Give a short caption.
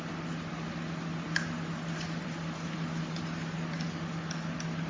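Steady low hum of room tone, with a couple of faint clicks.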